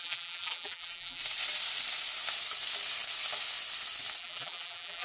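Chopped green capsicum sizzling in hot oil in a non-stick wok, with a steady frying hiss. A wooden spatula stirs it, making a few short scrapes and taps against the pan.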